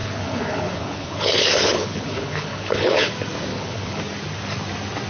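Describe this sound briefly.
A person slurping instant noodle soup.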